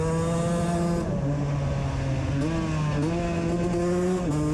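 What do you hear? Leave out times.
KTM EXC 125's single-cylinder two-stroke engine, fitted with an HGS exhaust, running under throttle from the rider's seat. Its pitch swings up and down with the throttle, with several sudden steps in pitch.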